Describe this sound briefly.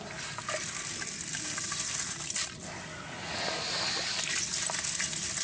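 Hands squeezing and kneading wet brown dirt in a basin of muddy water.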